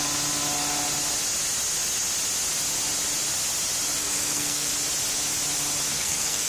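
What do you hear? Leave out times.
Pressure washer jet spraying against brickwork.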